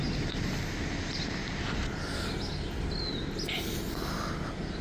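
Outdoor background noise: a steady low rumble with a few faint ticks and one brief high chirp about three seconds in.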